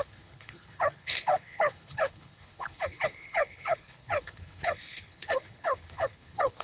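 Grey francolin calling: a steady series of short, downward-slurred notes, about two to three a second.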